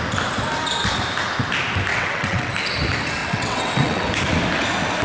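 Basketballs bouncing and being caught on a hardwood gym floor during a passing drill, in irregular thuds. Brief high-pitched sneaker squeaks come and go, echoing in a large hall.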